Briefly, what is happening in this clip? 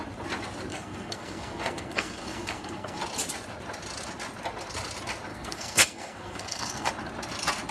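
Antique stationary gas engines running, first a 12 horsepower Sandow, with a steady clatter of valve gear and irregular knocks.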